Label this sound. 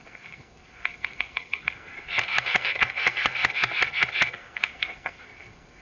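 airsoft gun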